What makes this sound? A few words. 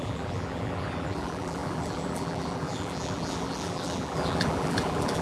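trowel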